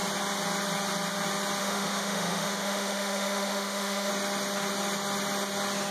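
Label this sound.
CNC machining center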